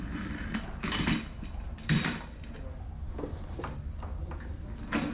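Bike parts being handled on a workbench: a few short bursts of clatter and scraping, with the clearest about a second in, about two seconds in, and near the end.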